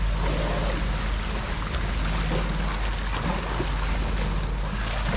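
Water rushing and splashing at a boat's bow as it cuts through the sea, with wind on the microphone and a steady low rumble underneath.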